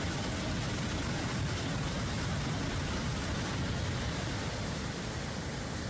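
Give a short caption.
Loud, steady rushing of a river in high flood, brown water churning in standing waves as it pours through a barrage's gates.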